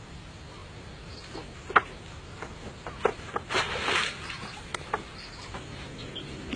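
Water splashing and streaming off as a catch is hauled up out of the river, the loudest sound, about halfway through. A few sharp knocks come before and after it, over a faint steady insect hum.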